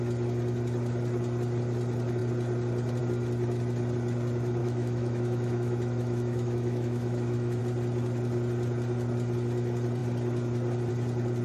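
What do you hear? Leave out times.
Grizzly G9972Z metal lathe running steadily with its chuck spinning: a constant, even motor and drive hum.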